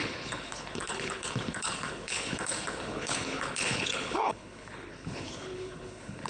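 Table tennis rally: the ball clicking sharply off bats and table in quick alternation for about four seconds. After a short lull, a single sharp hit comes near the end.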